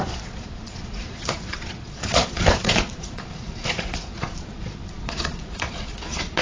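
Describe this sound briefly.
Tarot cards being handled and shuffled by hand: cards sliding and rustling against each other, with scattered sharp card snaps and taps.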